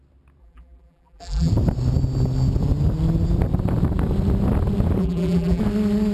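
Brushless motors and propellers of a 450-size quadcopter spinning up suddenly about one and a half seconds in, then running loud with several whining tones that climb in pitch as it lifts off. Heard from the quad's onboard camera, with prop wash buffeting the microphone.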